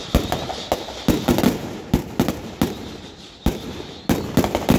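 Firecrackers going off in a rapid, irregular string, more than a dozen sharp bangs.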